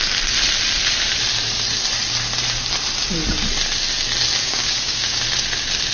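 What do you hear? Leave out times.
Seasoned pork chops sizzling on a ridged electric grill plate: a steady frying hiss that swells a little.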